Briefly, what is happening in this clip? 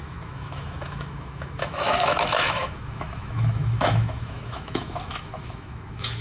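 Small plastic toy parts being handled: irregular clicks, taps and short scrapes.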